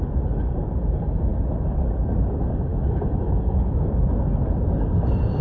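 Freight train cars rolling past at close range: a steady heavy rumble of steel wheels on rail, with a brief high squeal about four and a half seconds in.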